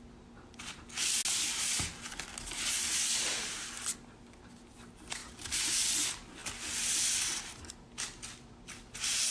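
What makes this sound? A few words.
burger wrapper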